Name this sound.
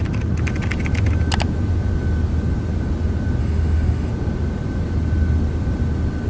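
keyboard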